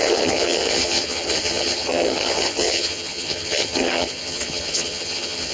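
Rustling and crinkling of material being handled, with a few sharp rustles about two, three and four seconds in, over a steady hiss.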